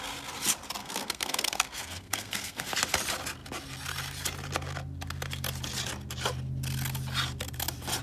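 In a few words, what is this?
scissors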